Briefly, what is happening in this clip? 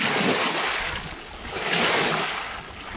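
Small waves washing in over a pebble beach.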